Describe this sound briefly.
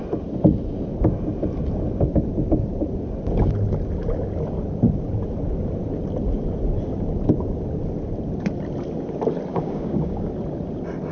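Wooden fishing boat being rowed with an oar and no engine: water sloshing against the hull, with scattered short knocks.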